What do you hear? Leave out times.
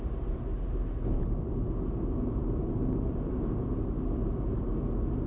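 Car driving at expressway speed, heard from inside the car: a steady rumble of tyres and engine.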